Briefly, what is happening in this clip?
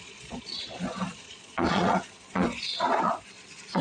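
Wooden spoon stirring chopped tomatoes in a small stainless steel pan, knocking and scraping against the pan at irregular intervals, over the sizzle of frying oil.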